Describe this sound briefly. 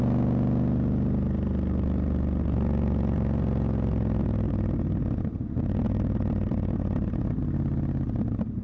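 Triumph Scrambler 1200 XC's 1200 cc parallel-twin engine running under way, raw sound from the rider's seat.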